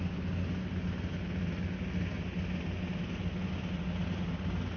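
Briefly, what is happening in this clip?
Steady low hum with an even rumbling noise, and no distinct events.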